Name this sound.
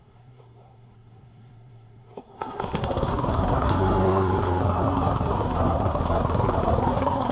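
lawnmower engine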